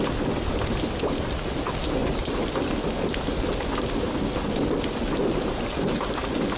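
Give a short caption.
Steady heavy rain falling, with many sharp drop hits close by.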